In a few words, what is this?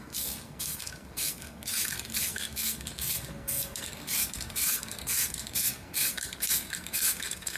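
spray can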